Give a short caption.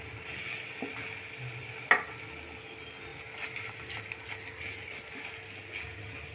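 Wooden spatula stirring and scraping chopped tomatoes in an aluminium kadai, over a steady low sizzle of the tomato curry frying.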